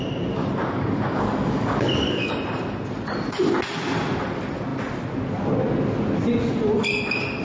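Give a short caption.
Table tennis balls clicking off bats and tables in short, irregular runs of quick strokes. Rallies are going on at more than one table at once.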